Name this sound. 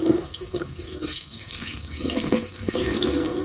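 water tap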